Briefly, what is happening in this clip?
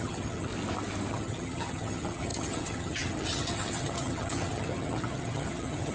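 Water at a rolling boil in a stainless steel pot, bubbling steadily. A few light clicks come from a wire-mesh skimmer touching the pot.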